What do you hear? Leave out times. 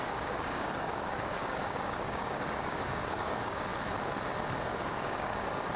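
Electric motor and pusher propeller of a Bixler foam RC plane in flight, recorded from its onboard camera: a steady high whine over a constant rushing of wind.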